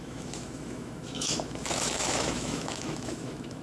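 Crunching and crinkling: a wavy potato chip being bitten and chewed while the foil chip bag is handled. A short crackle comes about one and a half seconds in, then a longer crackly stretch of about a second.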